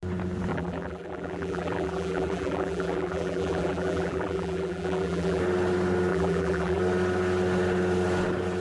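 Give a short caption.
Motor launch's engine running at a steady cruising speed, a constant droning hum.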